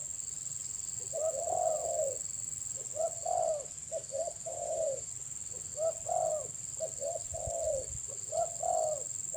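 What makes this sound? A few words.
dove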